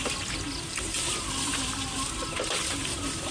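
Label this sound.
pouring water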